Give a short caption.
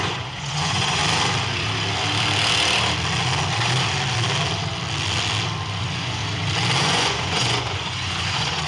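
Several eight-cylinder demolition derby cars running together, their engines revving up and down, with now and then the crash of cars ramming one another.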